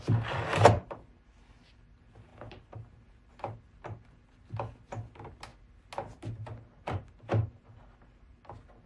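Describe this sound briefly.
Handling noise from a plastic laptop case as it is pushed and pressed hard to seat the optical drive.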